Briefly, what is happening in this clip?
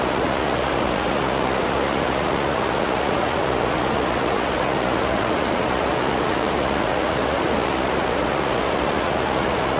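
Onboard audio from a model P-47D Thunderbolt's cockpit camera in flight: a loud, steady rush of propeller wash and wind over the microphone.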